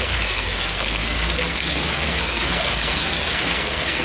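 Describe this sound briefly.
Water pouring from a small pipe outlet into a shallow pool and running over rocks, a steady splashing rush.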